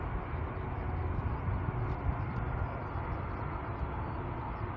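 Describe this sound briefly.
Boeing 747-400 freighter's four turbofan engines running at low power as it taxis and lines up on the runway.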